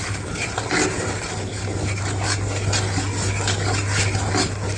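Wooden spatula stirring thin jaggery syrup with spice powder in a nonstick pan, with soft scraping and light taps against the pan, over a faint steady low hum.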